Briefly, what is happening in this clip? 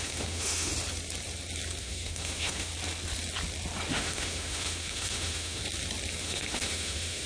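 Chicken pieces and kebab skewers sizzling on a wire grill over hot charcoal, with scattered crackles and pops.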